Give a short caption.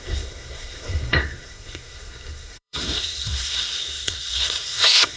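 Chopped peppers and onions frying in a coated pot, stirred with a wooden spatula: knocks and scrapes of the spatula against the pot.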